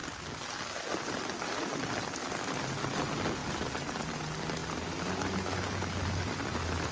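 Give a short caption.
Heavy rain falling steadily on pavement and road, a continuous hiss.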